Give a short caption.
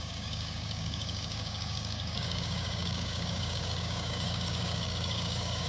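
Tractor-mounted combine harvester on a Powertrac tractor running steadily while cutting rice: a constant engine drone with broad mechanical noise from the harvesting machinery.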